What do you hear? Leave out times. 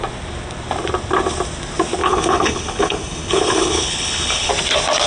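Food being prepared with a utensil: irregular clinks, knocks and scrapes against cookware.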